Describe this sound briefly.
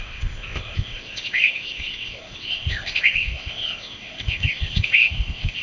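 A dawn chorus of many small songbirds, with dense, overlapping high chirps and twitters from roosting trees. Low thumps come and go underneath.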